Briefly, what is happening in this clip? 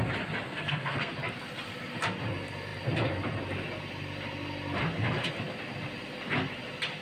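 John Deere 5042 D tractor's three-cylinder diesel engine running steadily, heard from the driver's seat.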